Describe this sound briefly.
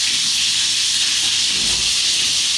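A steady high hiss, even and unchanging, with faint soft knocks now and then.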